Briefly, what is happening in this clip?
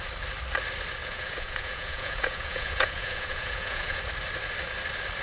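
Motorcycle riding along a street, heard from the bike: steady muffled road and wind noise with a faint high whine, broken by scattered sharp clicks and rattles.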